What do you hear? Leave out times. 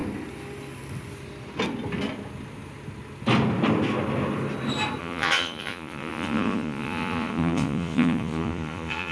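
Caterpillar 320D hydraulic excavator's diesel engine running under work, with repeated clanks and knocks as the machine moves on the steel trailer and its ramps.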